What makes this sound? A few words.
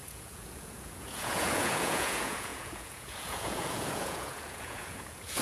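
ocean waves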